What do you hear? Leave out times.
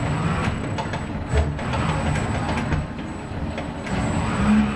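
ABB industrial robot arm's joint motors running as the arm swings back and forth between the paint cups and the canvas, the motor sound swelling and rising and falling in pitch with each move.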